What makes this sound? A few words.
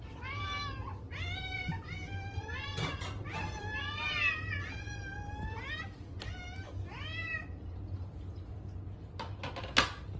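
cat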